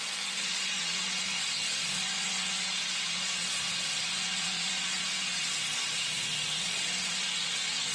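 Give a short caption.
Corded electric drill running steadily at full speed as it bores down into a mirrored tabletop.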